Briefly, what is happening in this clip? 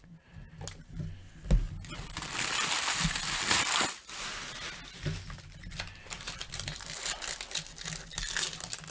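Foil wrapper of a Bowman Draft trading-card pack crinkling as it is handled and torn open.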